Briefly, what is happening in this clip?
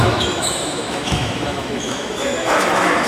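Basketball bouncing on a hardwood gym court during play, with short high sneaker squeaks.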